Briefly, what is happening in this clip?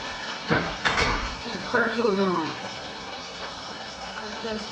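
Kitchen faucet running steadily into a stainless steel sink during handwashing.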